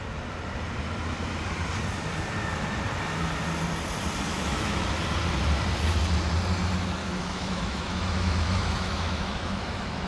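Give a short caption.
Road traffic ambience: a continuous rumble of passing vehicles and engine hum, with several vehicles swelling louder as they go by.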